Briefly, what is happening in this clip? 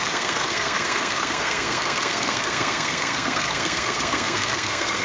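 A small woodland creek running over rocks, a steady rushing splash.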